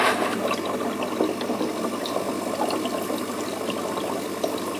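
Aquarium sponge filter running: a steady, faint bubbling hiss with scattered small ticks.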